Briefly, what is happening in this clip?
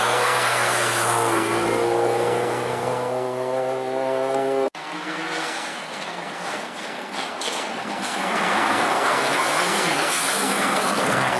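Rally cars passing on a snow-covered gravel stage, the first two of them Subaru Impreza hatchbacks. Each engine revs hard, its pitch rising and dropping through gear changes, over the hiss of the tyres on the snow. There are three passes, and the sound cuts off abruptly between them.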